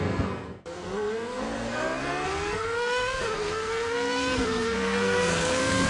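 About a second and a half of wind and road noise, then a cut to a car engine accelerating hard through the gears: its pitch climbs and drops sharply at three gear changes.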